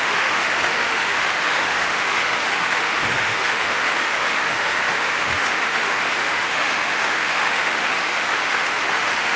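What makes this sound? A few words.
applause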